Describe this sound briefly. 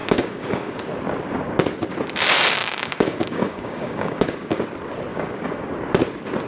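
A 36-shot fireworks cake firing: a quick, uneven string of sharp launch thumps and bangs.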